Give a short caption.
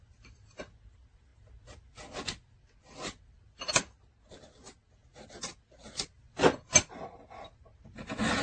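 Steel scribing tool scratching along the inked edge of a steel knife blank, its steel base sliding on a granite surface plate.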